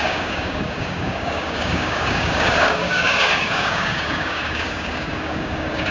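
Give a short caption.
Liebherr scrap material handlers' diesel engines and hydraulics running steadily, with scrap metal clattering and crashing in the grapples several times.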